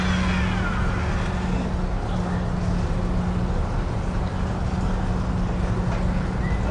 street ambience, workers on the roof of a house, sound of the nearby bridge